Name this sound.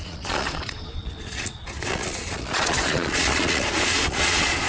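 foam scraping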